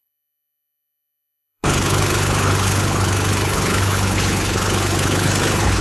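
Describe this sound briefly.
Small single-cylinder gasoline engine of a jon boat's mud motor running at a steady speed with an even drone.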